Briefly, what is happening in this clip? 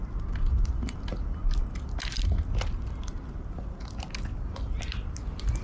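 Eurasian tree sparrows pecking and cracking seeds close to the microphone: a quick, irregular run of sharp clicks and crunches.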